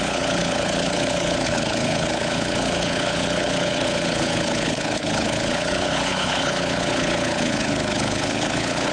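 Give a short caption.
A walk-behind trencher's small gasoline engine running steadily under load while its cutting wheel digs a trench through lawn soil, the engine note wavering slightly as the load changes.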